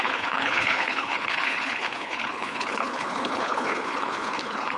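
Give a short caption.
Bicycle rolling over a gravel path: steady tyre noise with many small clicks and rattles.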